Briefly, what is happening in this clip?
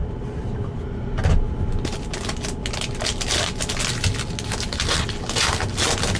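Hands opening a box of football trading cards: irregular taps and knocks as the cardboard box is handled.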